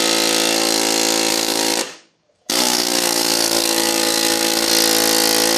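Pneumatic air hammer hammering rapidly against the end of the axle shaft in the wheel hub, driving the shaft out. It runs in two long bursts with a short break about two seconds in.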